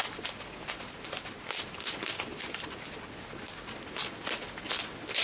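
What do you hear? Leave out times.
Green cloud slime made with instant snow being kneaded and stretched by hand, giving irregular sticky crackles and pops.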